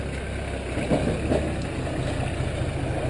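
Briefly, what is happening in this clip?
Four-wheel-drive vehicle engine running at low revs as it crawls over rocks.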